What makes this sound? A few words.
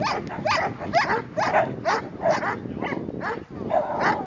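dog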